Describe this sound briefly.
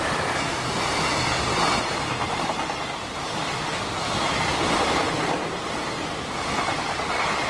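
JR Freight EF210 electric locomotive and its long string of container wagons passing at speed, the wheels clattering over the rails.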